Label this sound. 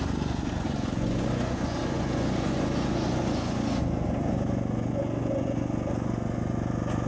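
tractor engine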